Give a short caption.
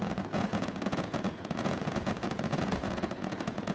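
Aerial fireworks shells bursting in a rapid, unbroken barrage: overlapping bangs and crackling follow one another with no pause.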